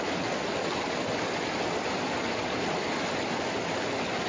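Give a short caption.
A stream of running water, a steady unbroken flowing noise that starts abruptly.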